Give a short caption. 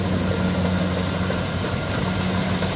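Kubota DC-68G combine harvester running steadily as it cuts rice, its diesel engine a loud, even drone, with faint whining tones from the machine coming and going.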